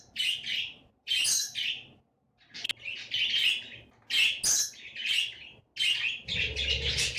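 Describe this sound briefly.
Several pet budgerigars chattering: a fast run of short, high chirps and squawky calls, often overlapping, with brief pauses between bursts.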